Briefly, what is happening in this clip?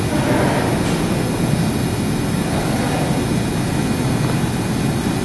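Steady low background rumble of room noise while nobody speaks.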